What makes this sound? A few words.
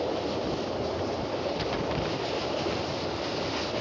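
train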